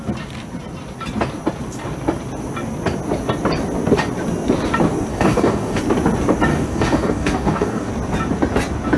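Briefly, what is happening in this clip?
Narrow-gauge steam train and its carriages rolling past close by, the steady running noise scattered with many sharp clicks and clatters as the wheels cross rail joints and pointwork.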